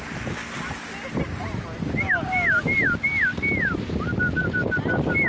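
A person whistling to the dolphins to draw their attention. There are about five quick falling swoops in a row, then a run of short, even notes, then a few more swoops near the end. All of it sits over a steady rush of wind and water at the bow.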